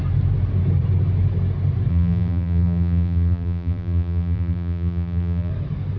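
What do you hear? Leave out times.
A motor vehicle's engine rumbling steadily, slowly fading away.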